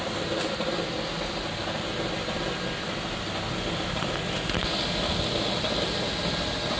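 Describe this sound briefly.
Steady low mechanical hum, like a fan or small motor running, with a few light clicks.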